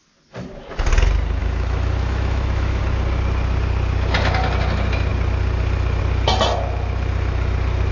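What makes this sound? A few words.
tractor engine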